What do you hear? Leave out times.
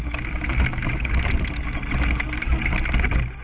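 Radio-controlled off-road car racing over a dirt track, heard from a camera mounted on the car: a continuous rough rumble and rattle, broken by sharp knocks from bumps and landings.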